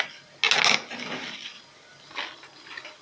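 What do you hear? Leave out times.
Knife slicing thin green peppers on a plastic cutting board.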